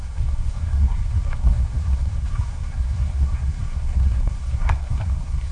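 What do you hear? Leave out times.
Wind buffeting the microphone of a camera on a moving bicycle, as an unsteady low rumble, mixed with tyres rolling on a paved lane; a few faint clicks sound above it.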